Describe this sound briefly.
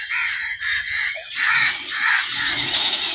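Crows cawing repeatedly.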